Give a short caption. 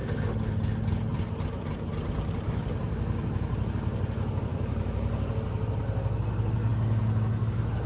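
Exmark commercial mower engines.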